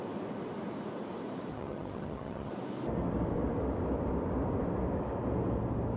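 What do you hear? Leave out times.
JR Hokkaido DE15 diesel locomotive's engine running at a steady hum and rumble.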